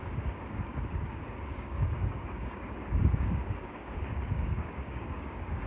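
Low, uneven rumbling background noise that swells a little past the middle, with a faint steady hum above it.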